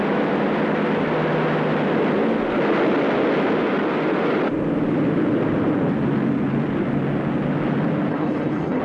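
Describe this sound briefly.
Steady, loud roar of a fast motor torpedo boat's engines with rushing water, from an old film soundtrack.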